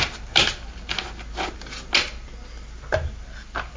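Paper index cards being handled and tapped on a wooden table: about seven sharp, irregular clicks and taps. The loudest come about half a second in and just after two seconds.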